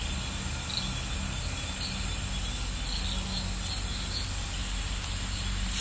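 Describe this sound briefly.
Insects chirping in short, irregular chirps over a steady low hum.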